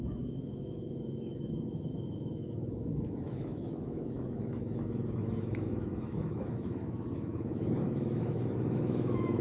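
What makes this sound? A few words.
engine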